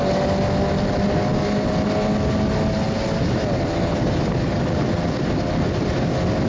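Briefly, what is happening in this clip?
Stock Mazda MX-5 Miata's four-cylinder engine running at high revs under hard acceleration, heard from inside the cabin over heavy wind and road noise.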